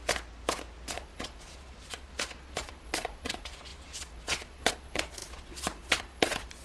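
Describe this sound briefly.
A deck of tarot cards being shuffled by hand.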